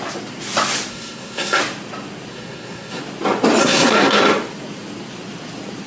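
Handling noises: two short rustling sounds about a half and one and a half seconds in, then a longer, louder rustle about three and a half seconds in.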